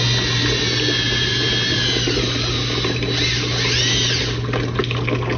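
Cordless drill driving a small transfer pump, its motor whine sagging slightly and then rising and falling again about three and a half seconds in, while water runs from a return hose into a plastic bucket as air is purged from the heating lines.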